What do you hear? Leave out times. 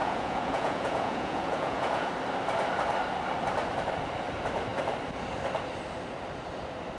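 Street traffic noise.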